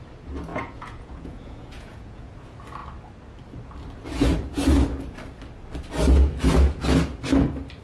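Rotary cutter slicing through fabric along an acrylic quilting ruler on a cutting mat: a series of rasping strokes that start about three and a half seconds in and go on for some five seconds.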